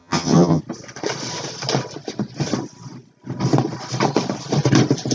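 Rummaging in a cardboard shipping box: packaging rustling with small knocks, in two stretches with a short pause about two and a half seconds in.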